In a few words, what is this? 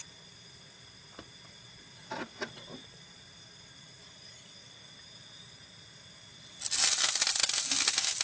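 frying vegetables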